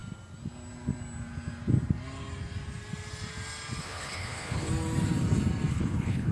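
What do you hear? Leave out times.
Model airplane's motor and propeller whining overhead, the pitch sliding up and down as the plane flies past and turns.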